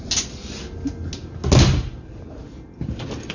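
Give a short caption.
Doors being handled in a small trailer bathroom: a series of clicks and knocks of latches and door panels.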